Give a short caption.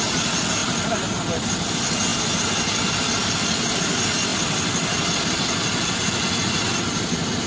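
Large sawmill band saw running steadily as it rips a date palm trunk lengthwise, a constant dense whir with high whining tones that come and go as the blade cuts.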